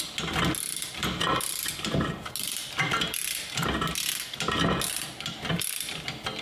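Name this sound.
ratchet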